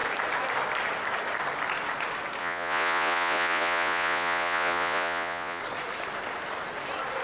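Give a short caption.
A large crowd applauding, many hands clapping at once.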